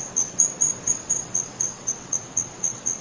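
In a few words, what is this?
swiftlet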